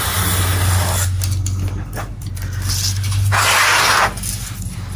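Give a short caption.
Craft knife blade scraping and cutting along the paper edge of a wooden panel, trimming off excess paper.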